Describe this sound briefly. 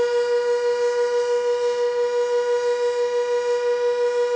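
Sentry 16V1T-B outdoor warning siren sounding its Attack signal.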